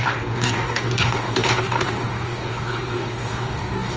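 A few light clinks and knocks of a metal spoon against a pan and dishes, mostly in the first two seconds, over a steady low hum.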